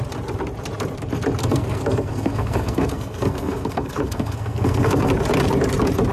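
Golf cart driving over rough grass and dirt: a steady low motor hum with a fast clatter of rattles and knocks from the cart jolting over bumps, busier and louder from about four and a half seconds in.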